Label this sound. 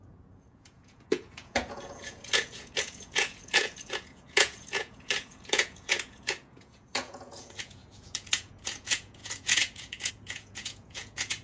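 salt shaker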